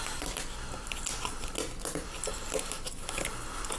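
Cardboard game tokens being punched out of a die-cut punchboard sheet by hand: a string of irregular sharp snaps, about three a second.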